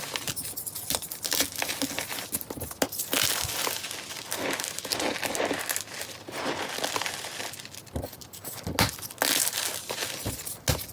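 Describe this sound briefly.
Hands crushing and crumbling blue-dyed chalk blocks in a bed of chalk powder: dry, irregular crunching and crackling.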